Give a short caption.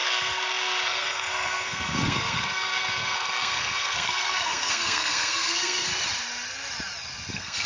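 Whine of the small electric gear motors in a Huina remote-control toy excavator, starting and stopping as the boom, arm and bucket move.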